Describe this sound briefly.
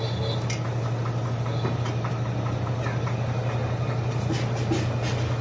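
Busy eatery's background noise: a steady low hum, with scattered light clicks and clatter throughout.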